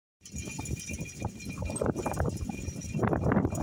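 Gusty wind buffeting a phone's microphone: an irregular low rumble that starts about half a second in and grows stronger.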